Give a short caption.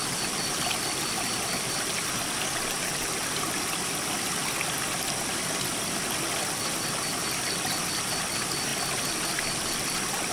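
Mountain creek rushing steadily over rocks.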